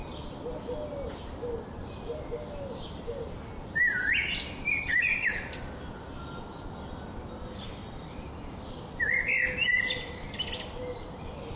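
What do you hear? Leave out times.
Wild songbirds singing.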